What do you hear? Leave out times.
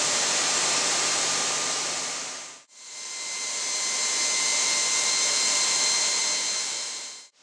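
Tile-cutting machinery running in a workshop: a loud, steady rushing hiss with a few faint steady hums. It comes in five stretches that each fade in and out.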